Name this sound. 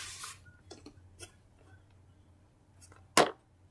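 toy car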